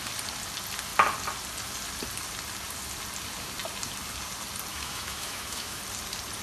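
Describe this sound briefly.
Chopped tomatoes dropping into hot oil and onions in a karahi, setting off a surge of sizzling that settles to a steady sizzle.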